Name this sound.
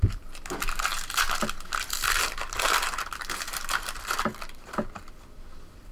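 foil wrapper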